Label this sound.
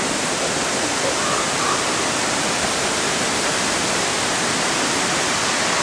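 ambience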